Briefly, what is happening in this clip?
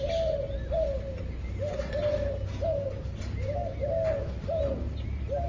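Pigeon cooing.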